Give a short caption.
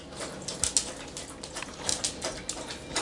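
Dog lapping water from a bowl.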